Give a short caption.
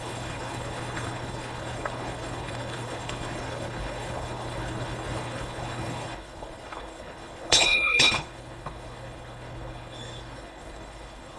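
Induction cooktop heating a pot of boiling water, with a steady low hum over the hiss of the boil.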